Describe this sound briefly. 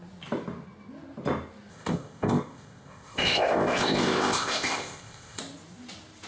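Herring gull's beak pecking at a ceramic plate on a worktop, a series of sharp clinks.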